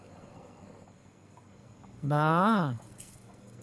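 A person's voice calls out one drawn-out syllable a little over two seconds in, rising and then falling in pitch, over a low steady background hiss.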